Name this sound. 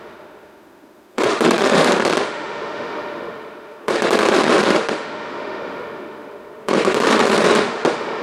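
fireworks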